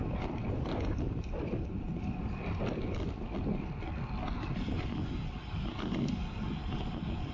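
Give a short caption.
Wind buffeting an action camera's microphone on a moving road bike, a heavy, fluctuating rush mixed with tyre rumble on the asphalt runway.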